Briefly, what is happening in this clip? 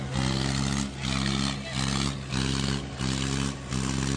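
Diesel engines of a Swaraj 855 and a Mahindra Arjun tractor running flat out under heavy load while chained together pulling against each other.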